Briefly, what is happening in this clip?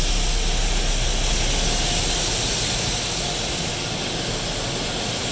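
Automatic car wash heard from inside the car: water jets and wash machinery spraying the car in a steady rushing hiss over a deep rumble.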